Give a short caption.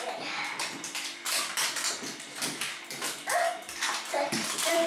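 Paper and plastic wrapping crinkling and tearing as layers are peeled off LOL Surprise Confetti Pop balls, in irregular rustles and rips.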